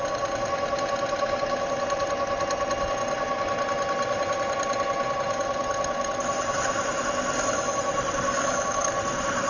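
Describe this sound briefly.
Metal lathe running steadily while a single-point tool cuts a taper on a metal bar, fed by hand through the compound slide.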